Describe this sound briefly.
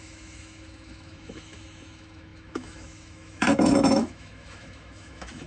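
Thin wooden spindle strips handled on a workbench: scattered light clicks and knocks of wood on wood and on the bench.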